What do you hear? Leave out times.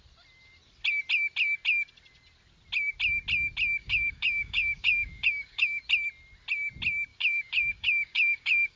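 Common redshank calling.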